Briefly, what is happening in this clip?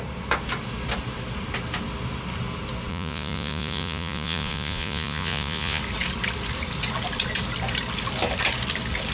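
Restaurant kitchen cooking fried rice: a steady low roar of burner and exhaust.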